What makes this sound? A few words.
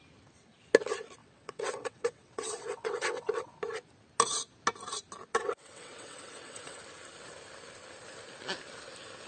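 cooking pot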